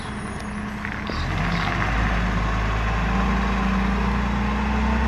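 Diesel engine of an Iveco ACCO garbage truck running as the truck drives up, a low steady drone that grows louder about a second in.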